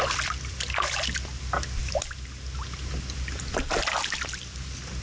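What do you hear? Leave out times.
A hooked fish splashing at the water's surface in irregular bursts as it is reeled in toward the boat.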